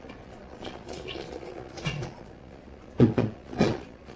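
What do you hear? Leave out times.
Rinse water squirted from a plastic wash bottle into a glass separatory funnel, trickling and dripping through its open stopcock into a plastic basin, with irregular light clicks and knocks of glass and plastic being handled.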